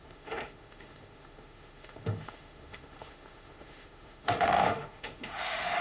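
Metal cookware at a stove: a couple of soft knocks, then a loud ringing clatter as a metal pan lid is lifted about four and a half seconds in, followed by a shorter rattle.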